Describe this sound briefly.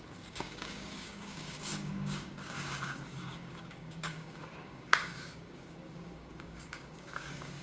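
A sheet of printer paper being folded and creased by hand on a tabletop.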